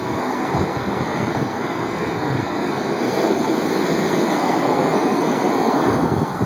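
Heavy storm surf from a tropical storm breaking and washing up a sand beach, a continuous rushing roar that swells louder past the middle and eases near the end, with gusty wind rumbling on the microphone.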